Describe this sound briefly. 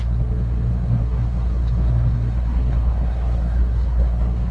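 Steady low drone of a spits barge's diesel engine running at constant speed while under way.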